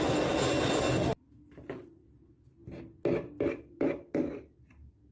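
Electric hand mixer with twin beaters running with a steady whine in cake batter, switched off about a second in. It is followed by a string of short knocks and clinks of the beaters against the metal mixing bowl.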